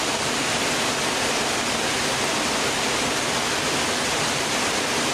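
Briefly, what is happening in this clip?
Small woodland waterfall pouring over rocks into a pool: a steady, unbroken rush of falling water.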